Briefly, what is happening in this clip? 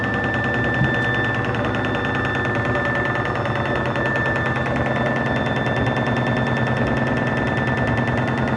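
Screw-drive mechanism of a Wurlitzer organ console lift running as it lowers the console: the drive shaft turns a large greasy vertical screw.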